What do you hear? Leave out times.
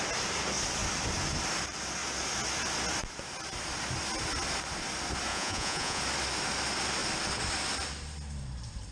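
High-pressure drain jetter nozzle spraying and gushing water in a deep manhole: a loud, dense rush of water over the steady hum of the jetting unit's engine.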